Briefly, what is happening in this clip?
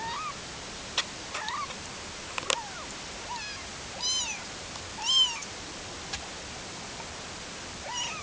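Young Oriental Longhair and Siamese-variant kittens mewing: a string of about ten short, high mews.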